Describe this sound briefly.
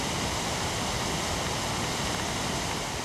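River in flood rushing past: a loud, steady roar of fast, churning floodwater.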